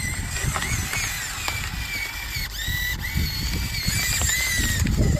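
Electric drive motors and gearboxes of a converted Bruder Cat D5 RC dozer whining, the pitch rising and falling as the speed changes.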